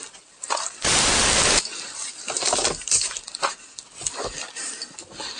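Footsteps crunching and rustling through dry grass and brush, with scattered crackles. A loud burst of noise lasts under a second about a second in, and there is a sharp click a little after the middle.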